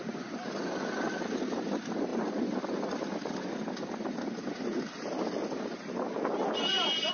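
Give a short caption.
City road traffic running.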